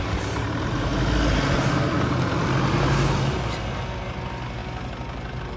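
Jeep Liberty (Cherokee KJ) driving off road: engine and driving noise with a steady low hum, swelling louder for a couple of seconds midway, then easing back.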